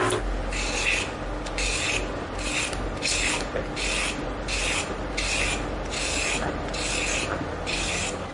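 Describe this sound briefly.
Carrot grated on a stainless steel box grater over a wooden bowl: rapid, even rasping strokes, the loudest sound.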